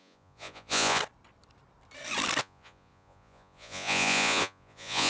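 Cordless drill driving long wood screws through a pine batten into the timber boards of a bench top. It runs in four short bursts, the third the longest.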